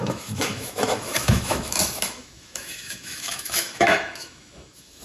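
Unpacking noise as foam packing pieces and cardboard are pulled off a wooden box and set down: scattered light rubbing and knocks, with a dull thump about one and a half seconds in and a sharper knock around four seconds.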